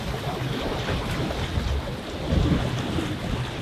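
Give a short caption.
Small waves washing and splashing against the boulders of a rock jetty, with wind buffeting the microphone.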